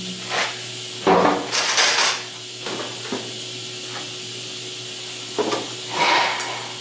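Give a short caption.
Metal press-frame parts knocking and clanking as they are handled.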